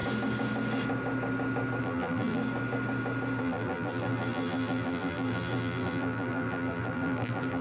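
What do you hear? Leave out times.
A shop machine tool running with a steady motor hum and whine while a cutter works metal in a fine, even rhythm.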